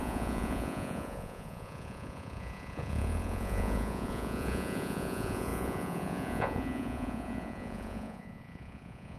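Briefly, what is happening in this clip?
Mahindra backhoe loader's diesel engine working hard as it pushes and levels soil with its front bucket. Its pitch rises and falls with the throttle and drops off briefly several times.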